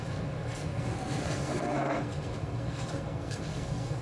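Steady low room hum, with one short scraping or knocking noise about two seconds in as furniture is moved.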